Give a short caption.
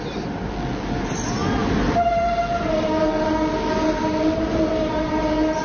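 Indian Railways locomotive horn blowing as a train pulls into the platform.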